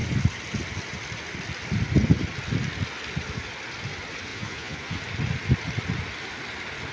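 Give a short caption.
Heavy rain pouring steadily onto a paved lane and rooftops, a constant even hiss.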